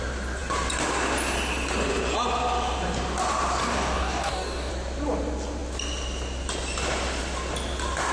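Badminton rackets striking a shuttlecock in a doubles rally, about seven sharp cracks of strings on the shuttle roughly a second apart, echoing in the hall. Short high squeaks of shoes on the court floor come between the hits.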